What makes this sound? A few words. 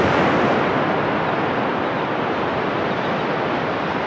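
ocean surf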